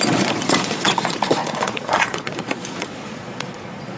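Handling noise from the recording camera being moved: rustling and sharp clicks, busy for the first couple of seconds, then quieter with a single click.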